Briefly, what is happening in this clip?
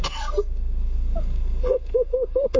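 A person coughing and gagging while a COVID-19 test swab is taken.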